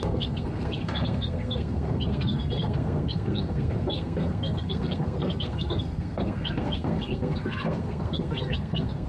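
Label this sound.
chicks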